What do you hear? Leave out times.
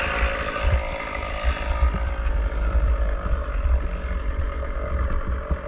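Two-stroke chainsaw cutting through a pine trunk, its engine pitch repeatedly sagging and climbing as the chain loads up in the wood.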